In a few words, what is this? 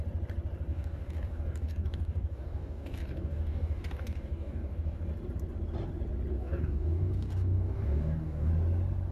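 boat engine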